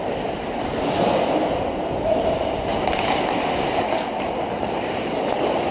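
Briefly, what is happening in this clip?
Ice hockey play heard through a helmet-mounted GoPro Hero 2: a steady muffled rush of skating and movement, with sharp stick and puck clacks now and then.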